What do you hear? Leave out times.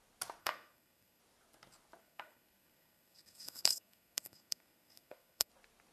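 Scattered handling noises.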